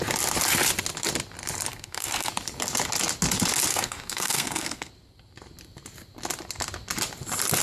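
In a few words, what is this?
foil bag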